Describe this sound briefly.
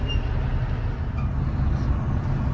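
Steady low road rumble of a car or truck driving, heard from inside the cabin.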